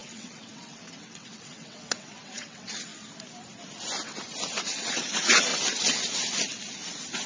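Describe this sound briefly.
Grass and leafy weeds rustling and crackling as they are pushed through by hand.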